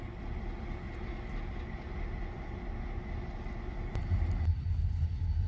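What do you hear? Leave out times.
EMD diesel-electric locomotive engines running with a steady low rumble and hum.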